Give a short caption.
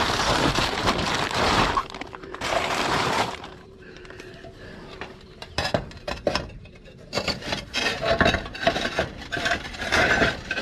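Concrete roof tiles scraping and knocking against each other and the battens as they are lifted out and slid into place, in a string of short knocks and scrapes.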